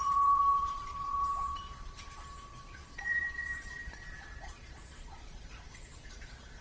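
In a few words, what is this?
wind chime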